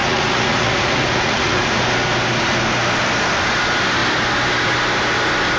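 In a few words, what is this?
generator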